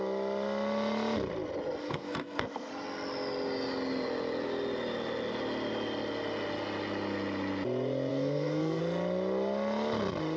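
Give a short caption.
BMW X3 M40i's turbocharged straight-six, breathing through a valved sport exhaust and free-flow downpipes, accelerating hard through the gears: the engine note climbs, drops at each upshift and climbs again, in two long pulls. Bursts of crackling follow each pull as the revs fall.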